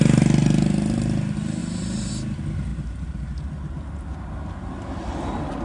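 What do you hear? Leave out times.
A motor vehicle passes close by, heard from inside a car.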